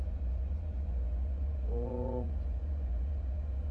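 A loud, steady low hum throughout, with a short, level, held voice sound lasting about half a second, about two seconds in.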